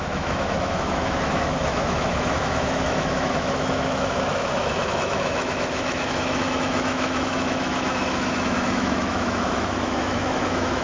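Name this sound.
tractor engine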